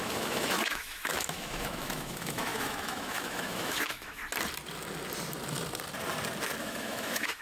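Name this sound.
skateboard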